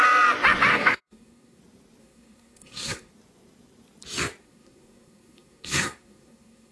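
A kitten sneezing three times, short breathy sneezes about a second and a half apart. Before them, a loud pitched call cuts off abruptly about a second in.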